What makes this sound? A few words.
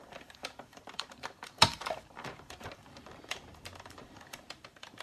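die-cutting machine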